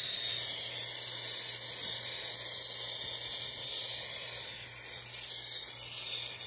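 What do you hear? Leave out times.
Handheld brazing torch flame hissing steadily while it heats a copper refrigerant line joint at a condenser service valve, with a steady low hum underneath.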